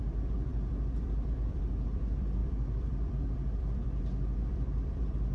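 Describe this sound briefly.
Steady engine and road noise of a car heard from inside the cabin while driving on a snow-covered road.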